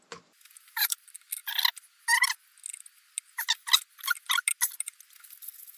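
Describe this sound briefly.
An irregular string of short squeaks and clicks as bolts and metal parts are handled and fitted by hand into a motorcycle front wheel hub.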